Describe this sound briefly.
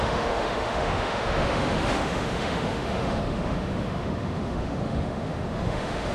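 Ocean surf breaking and washing up the beach, with wind buffeting the microphone.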